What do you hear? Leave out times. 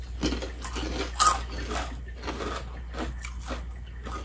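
Crunching and chewing of Dinamita Flamin' Hot rolled corn tortilla chips close to the microphone.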